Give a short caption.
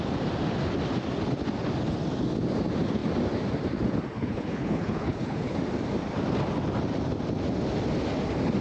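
Wind buffeting the microphone of a camera on a moving vehicle, mixed with its road noise: a loud, steady rush with no break.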